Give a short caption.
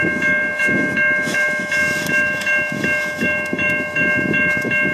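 Railway level-crossing warning bell ringing in a steady, even rhythm while the crossing gates are down for an approaching train.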